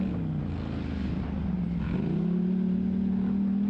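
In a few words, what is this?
ATV engine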